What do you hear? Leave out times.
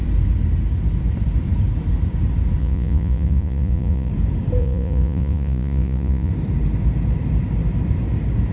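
Airbus A320 cabin noise on approach: a steady low rumble of engines and airflow heard from inside the cabin, with a faint thin whine held underneath.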